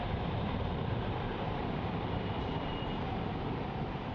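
Steady, loud rumble of a MARTA subway train running through the underground station, echoing in the concourse.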